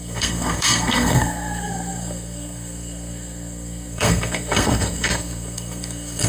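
Light clicks and knocks of a circuit board and plastic radio casing being handled as the board is lifted out of the case, in a few short clusters.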